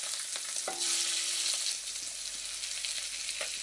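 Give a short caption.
Sautéed vegetables being spooned into a frying pan of hot sausage oil.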